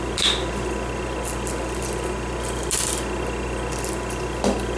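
Three short clicks and rattles of a small plastic sprinkles bottle being handled and shaken over a frosted cupcake, the middle one a brief cluster of clicks, over a faint steady hum.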